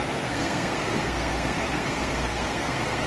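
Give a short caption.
Steady rush of water pouring out of a bridge's culvert pipes and splashing into a shallow stream.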